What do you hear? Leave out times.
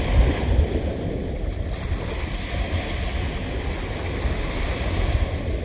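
Small waves washing onto a sandy beach, with a low wind rumble on the microphone.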